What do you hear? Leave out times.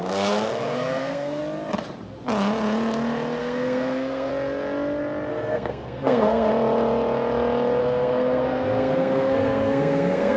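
Volkswagen drag racing cars' engines at full throttle on the drag strip, in several cut-together runs.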